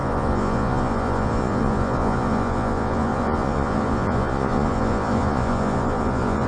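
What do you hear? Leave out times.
Propane gas burner flame burning with a steady low rushing noise and a faint hum, fed at reduced inlet pressure of about 6 to 8.5 inches water column.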